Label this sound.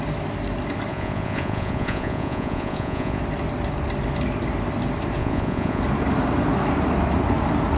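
water pump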